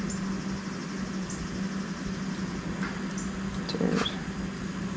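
Meishan piglet, held on its back, gives a brief grunt about four seconds in, over a steady low hum.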